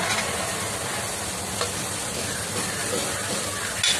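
Oil sizzling softly around paniyaram cooking in a paniyaram pan, with a light tap about two seconds in and a sharp clink of a metal spoon against metal near the end as the paniyaram are lifted out.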